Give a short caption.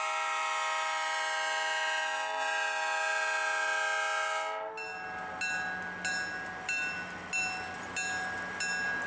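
Diesel locomotive's multi-note air horn.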